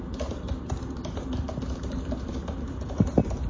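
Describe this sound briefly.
Typing on a keyboard.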